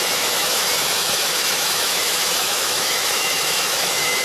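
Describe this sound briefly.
Kubota ER470 combine harvester running as it moves off through standing rice. A steady diesel engine and threshing-machine noise grows gradually fainter as it pulls away.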